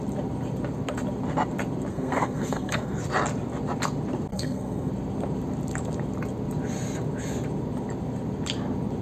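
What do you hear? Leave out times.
Close-miked chewing of hand-fed mouthfuls of rice and pecel (vegetables in peanut sauce), with scattered short wet clicks and small crunches. A faint steady hum runs underneath.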